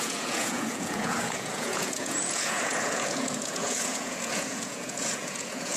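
Roller-skate wheels rolling over a tarmac road, a steady rolling noise.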